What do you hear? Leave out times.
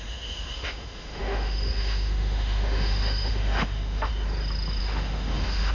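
Crickets chirping in short repeated high-pitched bursts over a steady low rumble, with scattered faint clicks.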